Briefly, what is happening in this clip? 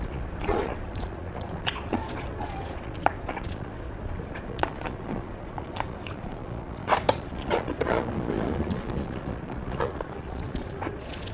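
Chewing and wet mouth sounds of someone eating a mouthful of food by hand, with irregular sharp clicks and smacks. Sticky squelches come from fingers mixing rice with saucy sambal and rendang.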